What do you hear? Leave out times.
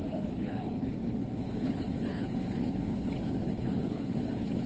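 Steady low engine drone, the ongoing machinery noise of an airport apron with a parked jet. Faint voices sit underneath.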